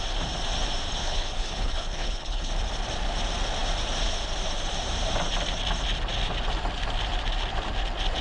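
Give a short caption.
Steady rush of wind on the microphone and tyre roar from a car driving downhill at speed, an unbroken deep rumble under a hiss.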